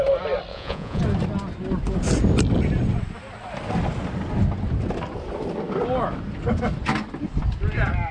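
Wind buffeting the microphone and rough water rushing and slapping against a small boat's hull as it pitches in big waves, with a few sharp hits about two seconds in and near the end.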